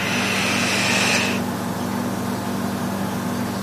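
Draw through a Dark Horse clone rebuildable dripping atomizer with its coil firing at about 100 watts: a hissing sizzle of air and vaporising e-liquid for about a second and a half, then it stops. A steady low hum runs underneath.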